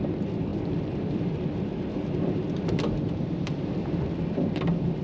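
Steady car-cabin noise while driving slowly: a low engine and road hum with rain on the car, and a few short clicks about three and five seconds in.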